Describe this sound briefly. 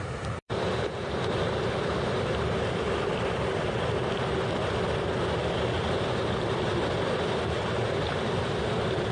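Fast, churning flash-flood water in an overflowing creek, a steady rushing noise with no speech.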